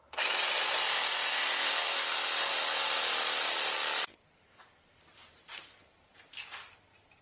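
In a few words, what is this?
saw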